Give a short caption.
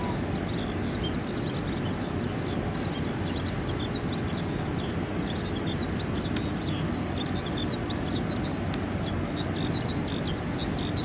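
Outdoor ambience of many small birds chirping rapidly and continuously over a steady low rumble, broken by two momentary silent gaps.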